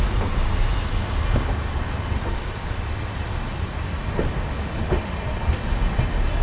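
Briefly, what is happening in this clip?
Passenger train rolling out of the station, heard from the coach side: a steady rumble of the coaches on the track.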